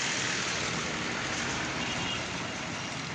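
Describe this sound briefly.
Bus engine running with steady street noise, and scattered voices of people boarding.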